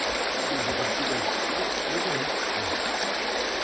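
River water flowing steadily, a constant even rush without breaks.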